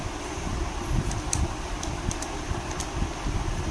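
A few faint clicks of plastic desk-calculator keys being pressed while figures are added, over a steady low rumbling background noise.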